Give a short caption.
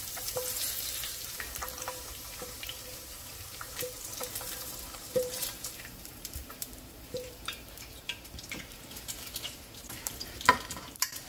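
Pork neck pieces sizzling in a nonstick frying pan as they are stirred with tongs.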